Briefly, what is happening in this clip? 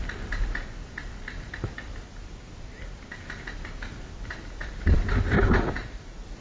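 Air-powered skirmish guns firing.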